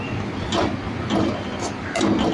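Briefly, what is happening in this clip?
A spoon knocking and scraping against a metal wok (kadai) while tomato purée is stirred into garlic and butter.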